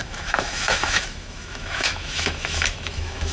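Sheet of origami paper being folded and creased by hand: a few sharp crackles and snaps of the paper, the loudest about a second in.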